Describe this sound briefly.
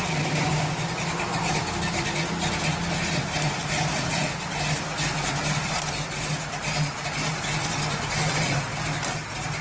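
Engine of a mid-1960s Chevy II Nova sedan running at low speed with a steady low note as the car rolls slowly by.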